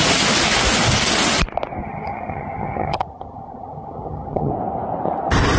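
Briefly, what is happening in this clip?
Heavy rain pouring on a flooded street, a dense steady hiss.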